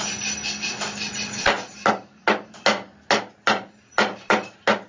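A hand hammer strikes the freshly cast ship propeller in its sand mould over and over, starting a little under two seconds in. The blows are sharp and even, about two or three a second, over a steady background hum.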